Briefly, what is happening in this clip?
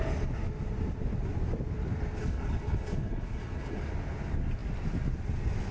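Japanese railway level-crossing warning bell dinging rapidly and evenly.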